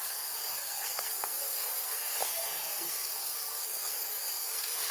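Steady high-pitched insect chorus of a tropical forest, with a few faint clicks.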